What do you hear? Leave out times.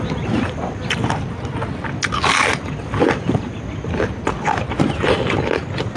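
Close-up eating sounds: chewing and crunching a mouthful of chicken and rice eaten by hand, with irregular wet clicks.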